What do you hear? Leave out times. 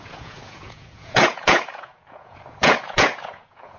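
Pistol fired repeatedly at close range.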